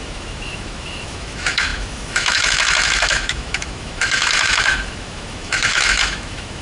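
Airsoft gun firing: a single shot, then three rapid full-auto bursts of sharp ticks, about a second, under a second and half a second long.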